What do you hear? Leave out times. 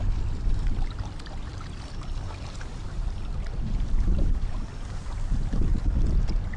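Wind buffeting the microphone outdoors: a loud, uneven low rumble that rises and falls in gusts.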